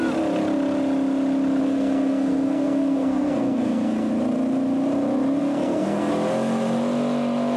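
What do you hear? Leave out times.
Gasoline engine of a Chevrolet Silverado pickup at full throttle pulling a weight-transfer sled.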